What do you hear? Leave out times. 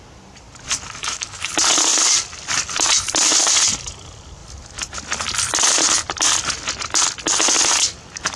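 Russian ruble coins poured in spurts from a plastic jug into a galvanized metal bucket, landing on a pile of coins with a loud jingling metallic clatter.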